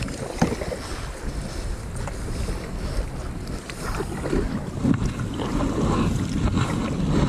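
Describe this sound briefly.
A kayak being paddled, with strokes and drips of the double-bladed paddle over a heavy, gusting rumble of wind on the camera's microphone.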